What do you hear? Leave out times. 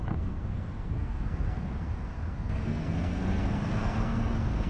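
Inside the cab of a 2015 Ford F-350 dually pickup on the move.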